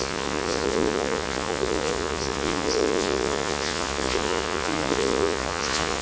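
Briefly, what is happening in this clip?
A flock of pigeons cooing, many low overlapping coos throughout.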